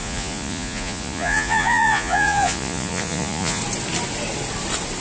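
A rooster crowing once, starting about one and a half seconds in and lasting just over a second, its last note falling, over a steady high hiss.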